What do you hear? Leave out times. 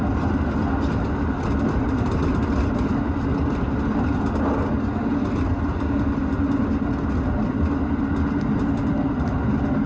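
Tobu 6050 series electric train running steadily along the line, heard from inside the leading car: a continuous rumble of wheels on rail and motor hum.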